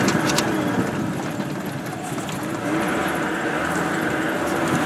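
Off-road vehicle engine running as it is driven along a muddy dirt track, with a few sharp rattles in the first second and the engine note rising slightly about three seconds in.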